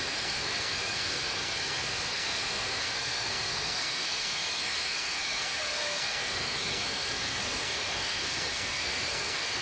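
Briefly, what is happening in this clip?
Jet engines of jet-powered funny cars running with afterburners lit.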